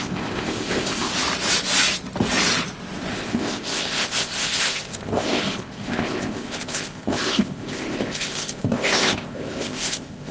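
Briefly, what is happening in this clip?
Hands squeezing and crumbling handfuls of pink gym chalk powder.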